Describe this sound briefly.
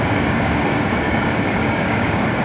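Leach rear-loader garbage truck's diesel engine running steadily at the curb.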